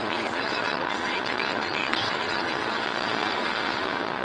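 Steady road noise inside a van's cab at motorway speed: the engine, tyres and wind blend into one even rush.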